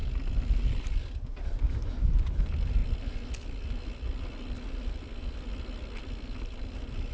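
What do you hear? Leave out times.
Riding noise from a 2018 Norco Range mountain bike descending a dirt singletrack: tyres rolling over dirt and the bike rattling over bumps, with a few sharp knocks. A heavy, constant low wind rumble on the microphone runs underneath.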